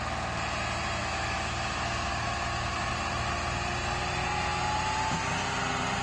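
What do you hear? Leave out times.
Diesel tractor engines running hard under load, a steady heavy drone, as a Massey Ferguson 385 strains to pull a loaded sugarcane trolley.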